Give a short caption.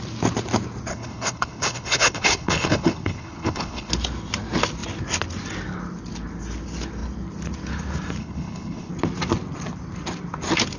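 Sharp clicks, taps and light scraping of a screwdriver prying the plastic plug off a crankshaft position sensor, and of the unplugged connector being handled.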